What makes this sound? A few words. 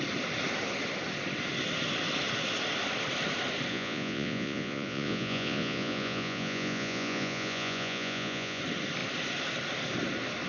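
ambient noise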